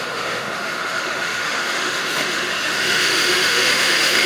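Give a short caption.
Model railway train running: a small electric motor whirring, with wheels rattling over the track.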